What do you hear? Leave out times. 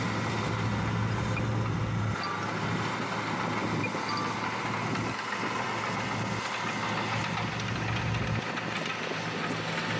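Heavy diesel earthmoving machinery at work: a bulldozer's and dump trucks' engines running, rising and easing off with the load.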